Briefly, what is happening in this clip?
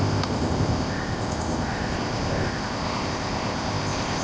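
Crows cawing in quick runs of short caws.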